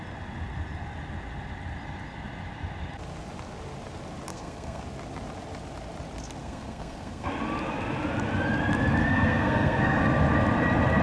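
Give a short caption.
Boeing 737-800 jet engines: a steady whine at low power.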